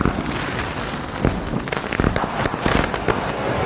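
A quick, irregular run of sharp cracks and pops over a steady background noise, thickest between about one and a half and three and a half seconds in.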